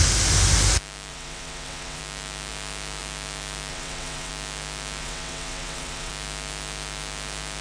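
A steady electrical hum with a faint hiss. The louder room noise cuts off abruptly about a second in, leaving only the hum.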